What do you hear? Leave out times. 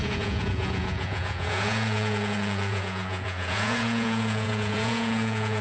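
An engine running steadily.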